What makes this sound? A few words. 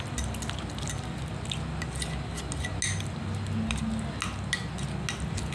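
spoon and bowl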